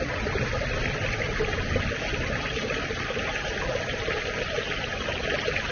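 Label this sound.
stream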